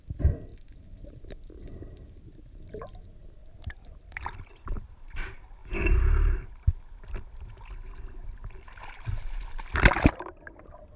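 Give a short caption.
Water sloshing and gurgling around an underwater camera as a diver swims with a speared fish, with scattered knocks on the housing.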